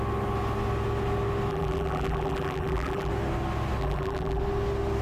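200 hp Yamaha outboard engine running steadily at speed, with the rush of wind and wake over it.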